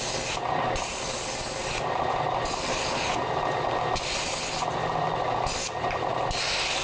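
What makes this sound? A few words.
drum sander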